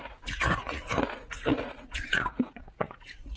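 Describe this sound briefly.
Shaved ice being crunched and chewed in the mouth in big bites, a rapid, irregular run of crisp crunches.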